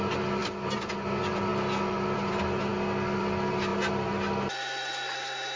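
Steady machine hum made of several held tones, which drops suddenly to a quieter, lower hum about four and a half seconds in. Faint clinks of sheet steel being handled sound over it.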